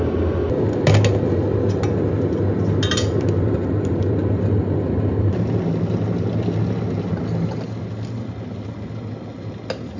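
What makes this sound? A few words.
electric kettle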